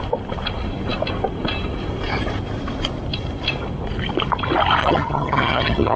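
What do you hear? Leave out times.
Shallow water sloshing and splashing around the legs of an angler wading on a tidal flat, with scattered small clicks.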